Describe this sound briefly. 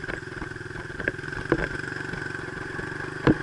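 Honda dirt bike engine running at a fairly steady speed, with frequent sharp knocks and clatter as the bike jolts over the rutted dirt track.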